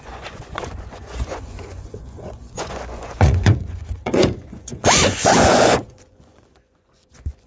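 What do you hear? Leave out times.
Metal tools clicking, knocking and scraping at irregular intervals while the top nut of a rear shock absorber is worked loose, its shaft held with locking pliers.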